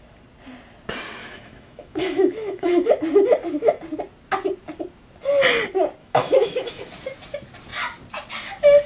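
A person laughing hard in a long fit: a breathy rush of air about a second in, then rapid, choppy bursts of giggling, with a louder, higher-pitched burst near the middle.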